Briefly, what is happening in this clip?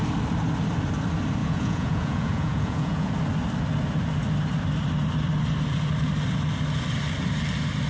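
Massey Ferguson 860 combine harvester running steadily as it harvests soybeans: its diesel engine and machinery make a loud, continuous drone.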